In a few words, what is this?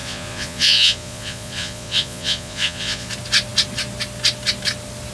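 paintbrush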